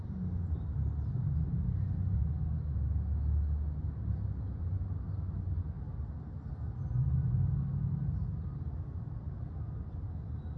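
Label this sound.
ambient noise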